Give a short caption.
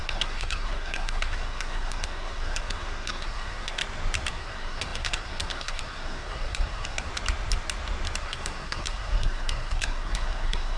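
Keystrokes on a 20-key macro pad fitted with Akko Sakura switches and Akko Prunus Lannesiana keycaps.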